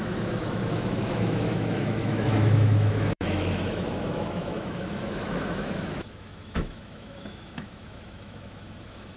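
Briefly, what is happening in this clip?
Motor vehicles running and driving past.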